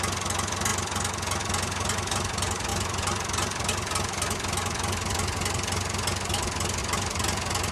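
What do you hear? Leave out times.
David Brown 990 tractor's four-cylinder diesel engine running steadily after a cylinder head and valve seat rebuild, with its rocker cover off and the valve gear exposed.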